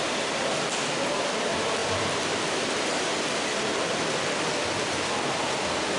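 Steady, even rush of water splashing from swimmers in an echoing indoor pool hall.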